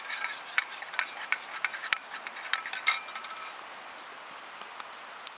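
Metal spoon stirring in a metal cup, clinking against the sides about three times a second, each clink ringing briefly; the stirring stops about three and a half seconds in.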